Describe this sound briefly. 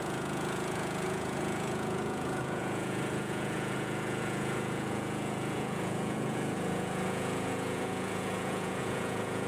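Small outboard motor running steadily, driving an aluminium boat along at cruising speed.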